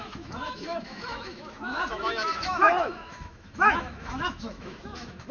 Rue de Sorel, Précy-sur-Oise, France - L'essentiel est invisible pour les yeux
Match de championnat de France / poule Nord de Cécifoot opposant Précy-sur-Oise et Schiltigheim.
Blind foot match of the French League / Nord pool, opposing Précy-sur-Oise and Schiltigheim.
Zoom H5 + clippy EM272
France métropolitaine, France